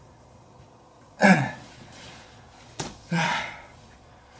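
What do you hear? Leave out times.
A man's heavy, voiced sighing exhales, out of breath after a set of floor exercises.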